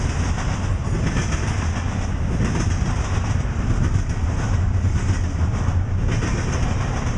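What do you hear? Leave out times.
Double-stack intermodal train's loaded well cars rolling past, a steady rumble with wheels clacking over the rail joints.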